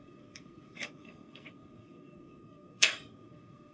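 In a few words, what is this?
printer paper tray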